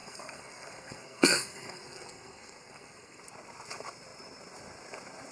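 Long-tailed macaques wading in a shallow pool: a faint outdoor background with one short, sharp noise about a second in and a few fainter ticks later.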